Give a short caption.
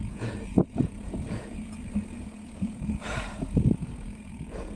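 Mountain bike rolling along a rough dirt-and-grass trail: steady rumble of the tyres and wind on the microphone, with rattles from the bike and a couple of sharp knocks over bumps.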